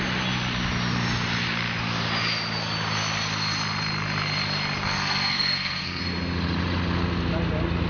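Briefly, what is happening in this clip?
Military turbine helicopter running close by, a steady rotor and engine drone with a high turbine whine.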